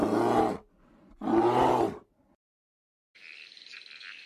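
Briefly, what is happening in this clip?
A sequence of different animal calls.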